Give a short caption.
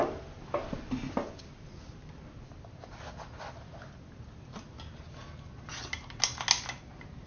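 A few faint clicks and knocks of handling.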